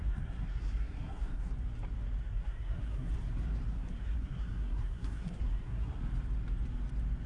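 Toyota LandCruiser 70 Series four-wheel drive heard from inside the cab, driving along a dirt bush track: a steady low engine and drivetrain drone with road noise.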